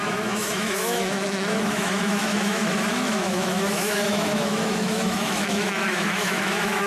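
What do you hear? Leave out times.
A pack of 125 cc two-stroke motocross bikes racing, several engines at once revving up and down over each other as riders take the jumps and bends.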